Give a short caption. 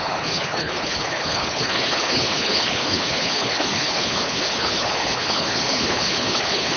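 Chorus of singing insects.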